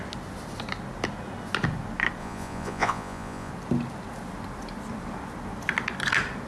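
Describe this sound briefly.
Scattered light clicks and knocks from handling a lacquered papier-mâché box and its napkin rings: the lid coming off and the rings being lifted out and set down.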